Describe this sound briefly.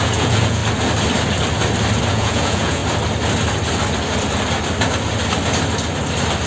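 Steady rain falling, an even, dense hiss.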